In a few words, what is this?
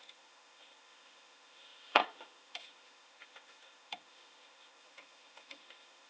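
liquid pouring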